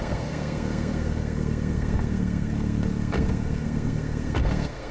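SUV engine idling steadily, with two sharp knocks, one about three seconds in and a louder one about four and a half seconds in, as the car doors are shut.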